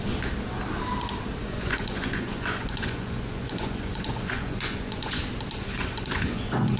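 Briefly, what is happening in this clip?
Computer mouse and keyboard clicking irregularly, often in quick runs, over a faint steady low hum.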